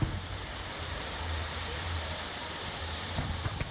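Fireworks crackling and hissing in a dense, continuous stream as sparkling comets rise, with a few sharp pops near the start and in the last second.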